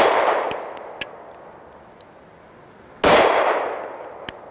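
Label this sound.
pistol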